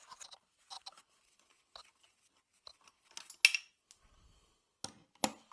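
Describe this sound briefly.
Hand tools and metal engine parts being handled: scattered sharp clicks and clinks with brief scraping between.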